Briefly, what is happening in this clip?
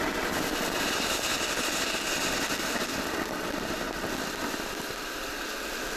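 Small category 1 firework fountain hissing steadily as it burns, with one sharp crack just after it starts.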